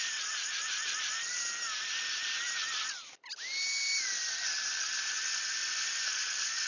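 Corded electric chainsaw cutting into a thick log, a steady high whine that sits lower in pitch while the chain is in the wood. About three seconds in it stops for an instant and starts again, first rising to a higher pitch, then dropping back as it bites into the cut.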